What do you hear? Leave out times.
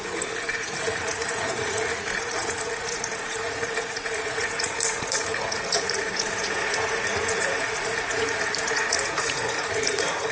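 Bathroom tap running a thin stream into a sink, with small irregular splashes and ticks as a cat laps at the stream.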